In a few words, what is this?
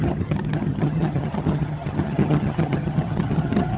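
fireworks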